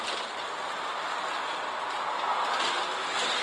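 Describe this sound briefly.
Inside an Isuzu city bus under way: the steady drone of engine and road noise.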